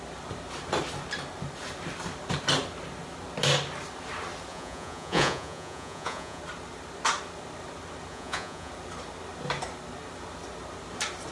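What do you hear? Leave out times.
Small makeup containers and tools being picked up and set down on a bathroom counter: scattered clicks and knocks, a dozen or so.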